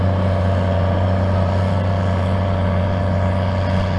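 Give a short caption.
New Holland T7040 tractor's six-cylinder diesel running hard under load, towing a forage wagon that is picking up grass.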